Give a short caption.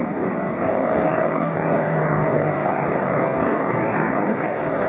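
Steady drone of a tugboat's diesel engine moving a cargo barge, running evenly with a faint hum of held tones in it.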